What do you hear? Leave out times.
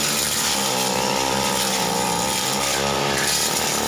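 Backpack brush cutter running continuously while cutting through dense ferns and scrub, its engine pitch wavering up and down as the blade meets the growth.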